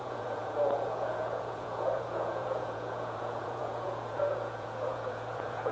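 Hiss and a steady hum on an old narrow-band radio communications recording, with a few faint, unintelligible voice fragments breaking through.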